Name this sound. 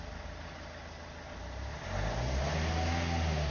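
diesel engine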